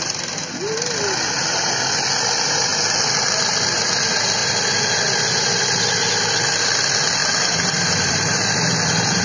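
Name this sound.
winding machine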